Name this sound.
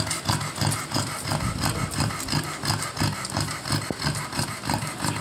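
puppies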